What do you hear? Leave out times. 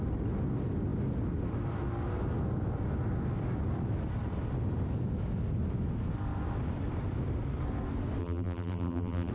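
Honda Talon 1000R side-by-side's parallel-twin engine running hard at race speed on desert dirt, heard from on board.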